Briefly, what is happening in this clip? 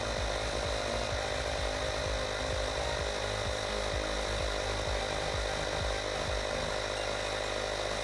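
Woscher 802D portable electric tyre inflator running steadily as it pumps up a car tyre.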